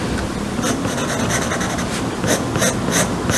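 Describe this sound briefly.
A soft graphite drawing pencil scratching on drawing paper: faint runs of quick back-and-forth shading strokes, broken by short pauses.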